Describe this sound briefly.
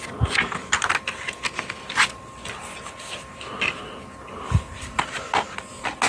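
Handling a plastic DVD case and its paper insert: light clicks and rustles.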